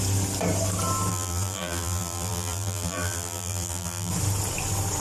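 Banana flower vadai deep-frying in hot oil with a steady sizzle, the fritters cooked and being lifted out. A perforated steel spoon clicks lightly against the pan three times.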